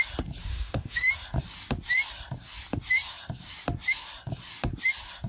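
Manual hand pump inflating an inflatable paddleboard, worked at about two strokes a second: each stroke a rush of air with a short squeak. The board is still at low pressure, its gauge not yet up into the yellow.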